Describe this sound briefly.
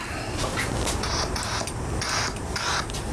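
Clicks and knocks as the air hose is handled and coupled to a Central Pneumatic air die grinder.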